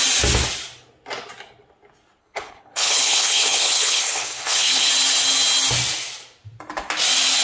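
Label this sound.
electric screwdriver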